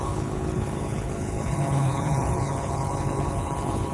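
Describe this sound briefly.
Motorcycle engines running hard at speed: the homemade wooden-frame motorcycle on its top-speed run and the following scooter, with road and wind noise.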